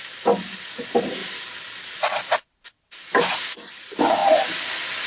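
Vermicelli pasta and pieces of steak sizzling as they fry in a pan while being stirred, a steady hiss. The sound drops out briefly a little after halfway.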